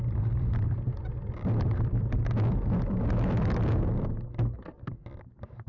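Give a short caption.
Mountain bike rattling and clattering over a rough downhill singletrail, with heavy wind rumble on the microphone and a steady stream of sharp knocks from the bike.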